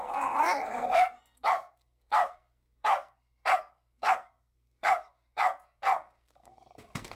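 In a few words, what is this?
dog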